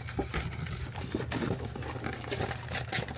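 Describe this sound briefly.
Cardboard hockey card mega box being handled and emptied: rustling and crinkling of the card packs' wrappers, with scattered small taps and scrapes of cardboard.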